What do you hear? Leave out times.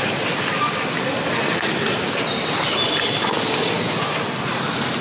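Outdoor ambience: a steady hum of insects, with scattered short high chirps and a few sharp clicks.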